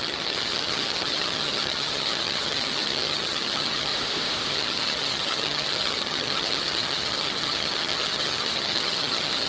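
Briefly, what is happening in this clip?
Small waterfall cascading over rock into a pool: a steady rush of falling water.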